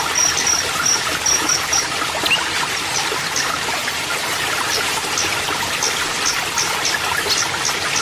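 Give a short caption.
Steady trickle of running water.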